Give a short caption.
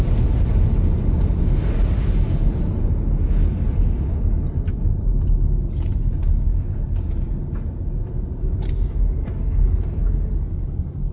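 Cabin noise inside a 2014 Hyundai Sonata Hybrid driving slowly on wet pavement: a steady low rumble of tyres and drivetrain.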